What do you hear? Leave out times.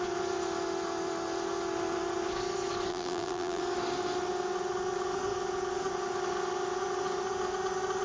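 Quadcopter's electric motors and propellers whining steadily in flight, heard through the onboard camera.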